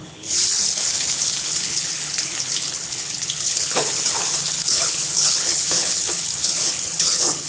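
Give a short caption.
Cumin seeds spluttering in hot oil in a wok, with a steel spatula scraping and clinking against the pan.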